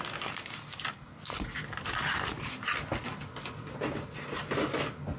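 Stiff clear plastic blister packaging being handled, with a few scattered faint crinkles and sharp clicks.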